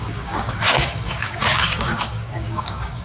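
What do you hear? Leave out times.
Scattered light rustles and crackles.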